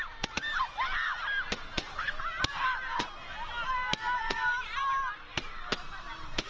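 A rapid series of firework launches: sharp bangs about two a second as comets are fired into the sky. Many short honking calls that rise and fall in pitch sound over them throughout.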